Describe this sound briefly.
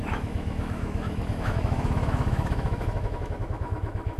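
Royal Enfield single-cylinder engine running steadily at low speed with a deep, even beat, heard from the rider's seat on a rough dirt track.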